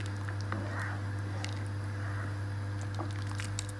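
Cornflour-thickened soup simmering in a pot while a plastic ladle stirs it, with a few faint clicks of the ladle. A steady low hum runs underneath.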